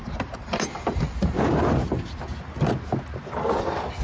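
Tools and their cases being handled and rummaged through: a sharp knock a little under a second in, scattered small clicks, and two stretches of rummaging noise.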